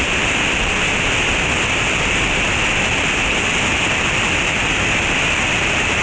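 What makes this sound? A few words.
waterfall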